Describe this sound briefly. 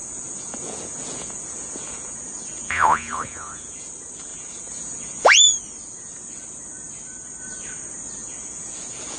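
Steady, high-pitched drone of insects in the undergrowth.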